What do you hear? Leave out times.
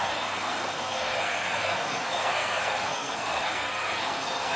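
Vacuum cleaner running.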